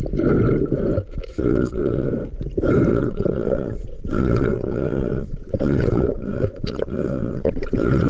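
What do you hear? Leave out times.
Muffled underwater water noise against an action-camera housing as a spearfishing diver swims up after a speared fish.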